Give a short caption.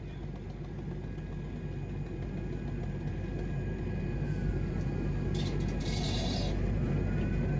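A fire hose nozzle spraying with a loud hiss over the steady tones of the fire engine's pump.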